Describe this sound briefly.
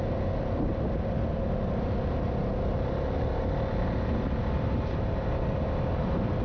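ATV engine running at a steady pace while riding along a snow trail: an even drone with a steady pitch over a dense low rumble.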